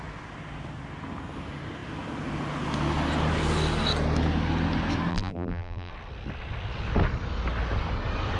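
A motor vehicle's engine hum growing louder as it approaches, then cut off abruptly about five and a half seconds in; after that, a low rushing noise with a couple of sharp clicks.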